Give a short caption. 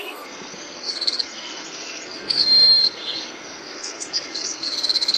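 Golden-naped finch calling.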